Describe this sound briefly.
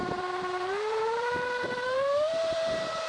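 64 mm electric ducted fan of a model jet spooling up for takeoff.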